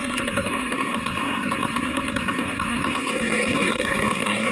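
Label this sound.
chainsaw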